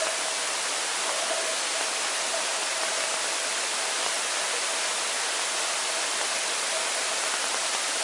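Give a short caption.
Steady hiss heard by a camera lying underwater in a swimming pool, with a faint steady hum running through it.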